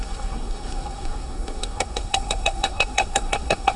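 Flat of a steel knife blade tapping a lead shot against a hatchet head used as an anvil: a quick, even run of ringing metallic taps, about seven a second, starting about two seconds in. The taps are crimping the lead weight shut onto the fishing line.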